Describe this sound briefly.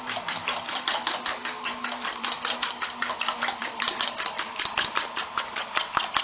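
Eggs being beaten with a fork in a bowl.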